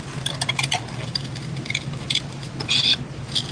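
Small scissors snipping paper, cutting closely around a stamped pumpkin shape: a string of faint, irregular snips.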